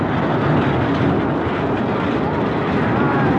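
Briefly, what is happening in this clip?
Steady, loud din of a funfair: ride machinery running, mixed with crowd voices.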